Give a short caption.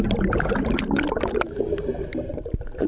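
Underwater bubbling and gurgling from a scuba diver's regulator exhalations.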